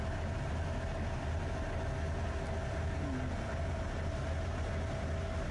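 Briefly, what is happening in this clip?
Container ship's Hyundai diesel engine running steadily and loud, with a low rhythmic pulse and a steady tone above it, in the engine room.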